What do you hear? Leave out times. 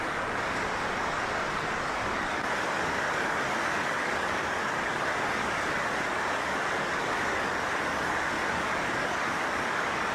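Steady rush of flowing water, an even hiss-like noise that holds at the same level throughout.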